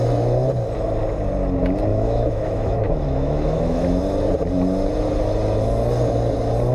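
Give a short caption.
Off-road vehicle's engine working hard on a rough track.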